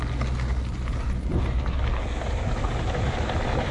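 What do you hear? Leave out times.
Wind buffeting the microphone over the steady rumble and rattle of a mountain bike riding down a bike-park trail, with a few sharp knocks along the way.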